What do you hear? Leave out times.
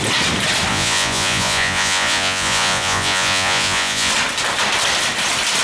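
Thunderstorm wind and heavy rain: a steady rushing roar with a low rumble and a dense patter of small hits.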